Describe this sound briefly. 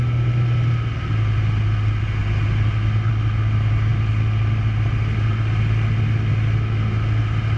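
Tecnam P92's Rotax 912 engine and propeller running steadily in flight, heard inside the cockpit.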